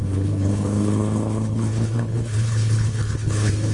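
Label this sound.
car engine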